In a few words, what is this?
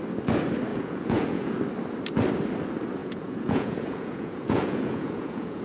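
fireworks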